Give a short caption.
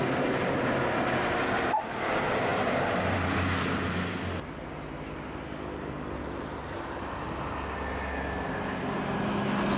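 Intercity bus passing close by: engine and tyre noise swells as it approaches and goes past.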